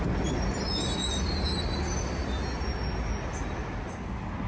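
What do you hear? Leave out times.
Electric suburban train at a station platform.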